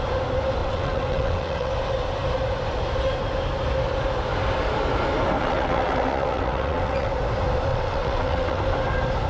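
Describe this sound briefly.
A long train of empty open coal wagons rolling past.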